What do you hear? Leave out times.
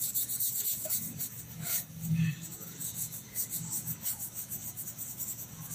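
Felt-tip sketch pen scratching on paper in many quick, short strokes as hair lines are shaded in.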